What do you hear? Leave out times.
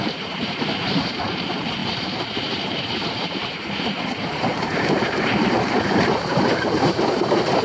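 Formula windsurf board planing at speed: a steady rush of water and spray off the hull, with wind buffeting the microphone.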